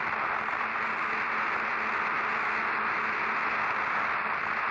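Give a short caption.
Steady radio static hiss on a narrow-band communications channel, with a faint low hum running underneath.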